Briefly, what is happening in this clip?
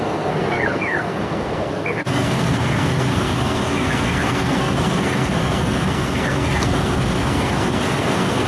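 Street traffic noise at an intersection.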